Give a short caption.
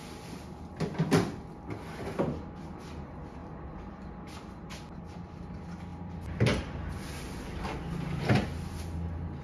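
Refrigerator shelves and crisper drawer being loaded with produce and containers.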